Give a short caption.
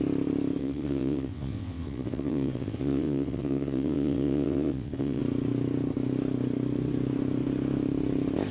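Pit bike engine running under way, recorded on board while riding, with the engine note dipping briefly several times as the throttle is eased.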